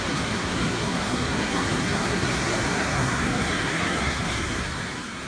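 Ocean surf washing onto the beach: a steady rush of breaking waves that swells toward the middle and eases off near the end.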